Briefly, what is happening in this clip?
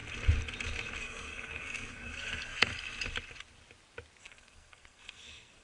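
Mountain bike running down a dirt forest trail, heard from a camera mounted on the bike.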